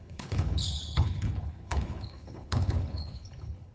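A basketball bouncing on a wooden court, about five thuds at irregular intervals, with basketball shoes squeaking briefly on the floor, most sharply about a second in.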